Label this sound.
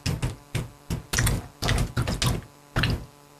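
clicks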